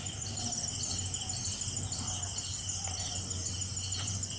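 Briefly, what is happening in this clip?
Forest insect chorus.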